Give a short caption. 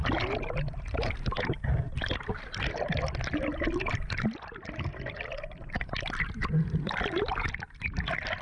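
Water gurgling and sloshing around a camera held at or just below the surface while a snorkeler swims, with many irregular crackles and splashes.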